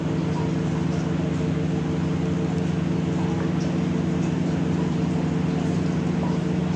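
A steady low mechanical hum with several constant tones over a faint hiss, cutting off just before the end.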